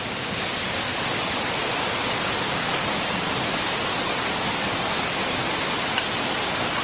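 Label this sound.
river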